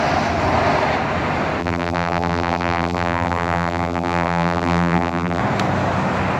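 Road traffic: cars driving past on the road, a steady rush of tyre and engine noise.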